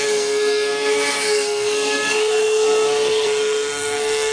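DeWalt benchtop thickness planer running with a steady, high whine as a cedar board feeds through the cutterhead.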